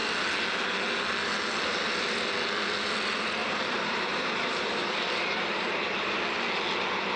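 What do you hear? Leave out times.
Air-cooled Volkswagen flat-four engines of Formula Vee race cars running, a loud, steady, continuous drone.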